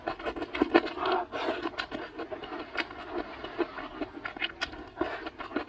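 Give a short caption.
A person chewing mouthfuls of spicy chicken wings, with irregular crunches, clicks and crackles of eating close to the microphone.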